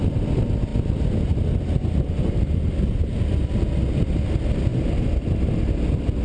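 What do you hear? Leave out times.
Wind rushing over the microphone at road speed, over the steady running of a Yamaha Super Tenere's parallel-twin engine, whose pitch drifts gently up and down through the bends.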